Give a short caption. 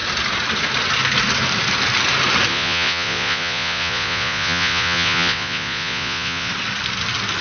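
Model trains running on a layout: a steady whirring and rattling of wheels and motors on the track. The sound changes abruptly a few times.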